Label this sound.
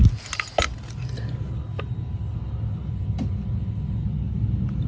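crankcase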